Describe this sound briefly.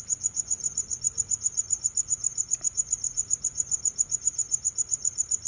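Crickets chirping in a steady, high-pitched, evenly pulsed trill that keeps the same rhythm throughout.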